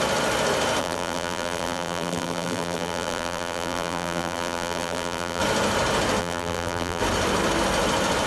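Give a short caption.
A machine running steadily: an even motor drone with several held tones.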